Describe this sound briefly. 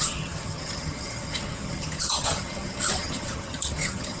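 A child biting and chewing crisp apple.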